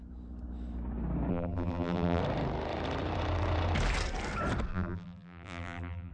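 Monster-film soundtrack: a deep rumble with low held tones underneath, swelling to a peak about three and a half seconds in and then fading.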